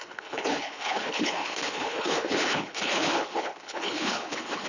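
Cardboard packaging and its foam insert being handled: irregular taps, knocks and scrapes as the box lid and inner box are moved.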